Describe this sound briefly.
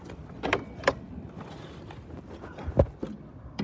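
Handling noise from a phone held with fingers over the lens.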